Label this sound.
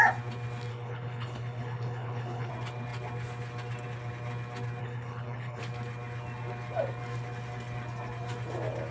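rooster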